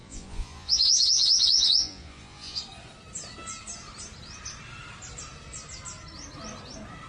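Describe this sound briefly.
Minivet (burung mantenan) singing.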